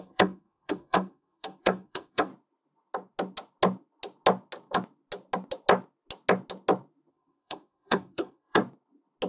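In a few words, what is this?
magnetic balls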